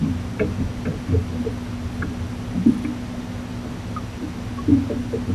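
Small waves slapping against the fiberglass hull of a skiff, a scattering of soft knocks over a steady low hum.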